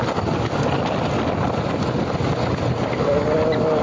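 Wind buffeting the microphone of a moving motorcycle, with the engine running underneath. Near the end a short steady tone sounds for about a second.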